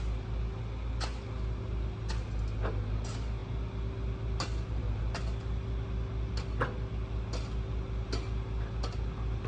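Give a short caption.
Excavator's diesel engine running steadily, with a higher hum that comes and goes and scattered sharp clicks and knocks.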